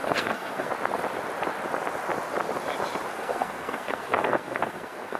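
Riding noise from a Catrike 700 recumbent trike rolling along a paved street: a steady rush of tyre and wind noise on the trike-mounted microphone, dotted with many small clicks and rattles.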